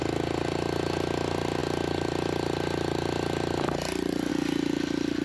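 Honda Big Red 250 three-wheeler's single-cylinder four-stroke engine running steadily after being kick-started, its note shifting about four seconds in. The carburettor's mixture screw is snapped off, so it runs really rich.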